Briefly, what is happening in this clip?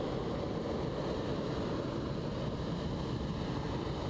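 Hot air balloon's propane burner firing in one long blast.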